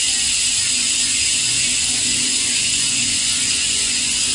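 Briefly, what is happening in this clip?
Speedone Torpedo rear hub freewheeling on a freely spinning mountain bike wheel: the pawls make a fast, steady ratcheting buzz that slowly falls in pitch as the wheel coasts down.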